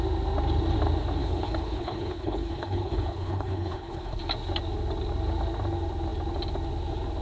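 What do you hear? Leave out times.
Suzuki Ozark quad's single-cylinder engine running over a rough, muddy dirt track, its revs swelling and easing several times. A few sharp knocks come from the jolting ride.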